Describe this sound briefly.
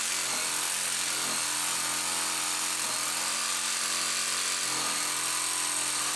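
DeWalt Atomic DCS369 20-volt compact cordless reciprocating saw cutting through a clamped pine board, its motor running steadily under load with the blade rasping through the wood.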